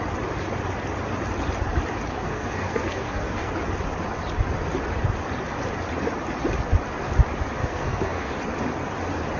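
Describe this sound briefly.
Muddy floodwater rushing down a village street after a cloudburst: a steady rushing of fast-flowing water.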